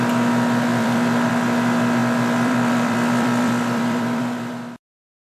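A steady hum with hiss under it, holding one low pitch. It sags slightly and then cuts off abruptly to silence near the end.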